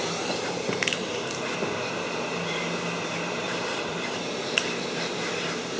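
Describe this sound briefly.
Hot-air heat gun blowing steadily as it shrinks heat-shrink tubing over soldered wire joints: a steady fan whir with a few steady tones in it.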